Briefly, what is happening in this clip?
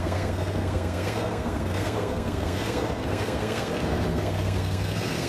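An engine idling with a steady low drone, its speed shifting slightly a few times.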